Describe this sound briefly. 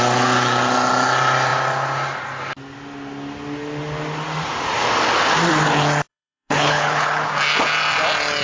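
BMW E46 rally car's engine at high revs on a tarmac sprint stage, in several short clips joined by abrupt cuts. Each clip grows louder as the car approaches.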